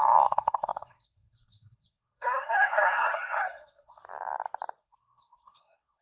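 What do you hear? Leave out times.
Roosters crowing several times, with shorter calls in between.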